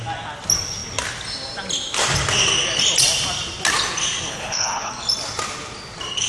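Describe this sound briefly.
Badminton rally in a large wooden-floored sports hall.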